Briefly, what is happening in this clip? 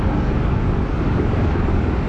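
City street ambience: steady traffic noise from passing vehicles.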